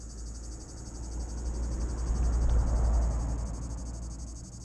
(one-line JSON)
{"title": "Rte d'Aix, Chindrieux, France - cigale", "date": "2022-08-12 12:20:00", "description": "Cigale dans un pommier au sommet de la côte de groisin, il fait 32° circulation sur la RD991, quelques voix de la plage de Chatillon au loin. Zoomh4npro niveau préampli 100.", "latitude": "45.80", "longitude": "5.86", "altitude": "275", "timezone": "Europe/Paris"}